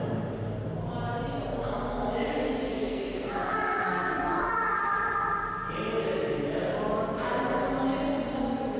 Field recording in Navab bath house. A part of my project in the sonic explorers project.
استان تهران, ایران, 10 October 2019, 15:00